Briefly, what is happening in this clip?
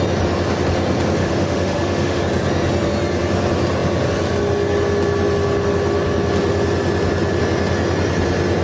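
Tracked asphalt paver running steadily: a constant engine drone with a few held whining tones over it.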